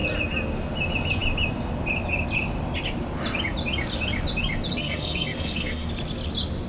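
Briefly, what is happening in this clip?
Small birds chirping in repeated quick trills, over a steady low background rumble.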